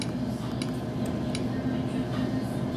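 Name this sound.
room tone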